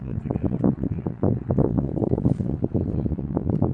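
Indistinct chatter of several passengers, with wind buffeting the microphone.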